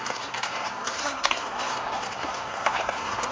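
Great Dane crunching raw chicken backs, bones cracking in irregular sharp clicks several times a second.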